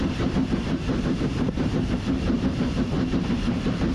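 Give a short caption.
0-6-0 saddle tank steam locomotive and its carriages running along the line: a steady, loud rumble of the engine working and wheels on rail.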